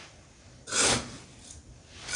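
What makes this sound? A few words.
spade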